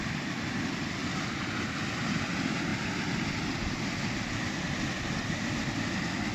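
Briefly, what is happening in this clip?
Steady rushing of a small mountain stream over rocks, under a low rumble of wind on the microphone.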